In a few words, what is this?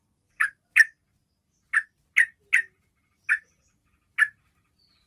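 bulbul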